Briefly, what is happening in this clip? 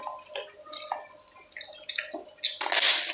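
A person eating fried chicken and rice by hand, with chewing and mouth noises, and clicks and crackles of a thin clear plastic food container as fingers pick at it. The sounds come in irregular bursts over a faint steady hum.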